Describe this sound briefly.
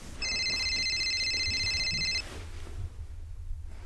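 Mobile phone ringing with a trilling, high-pitched ring tone.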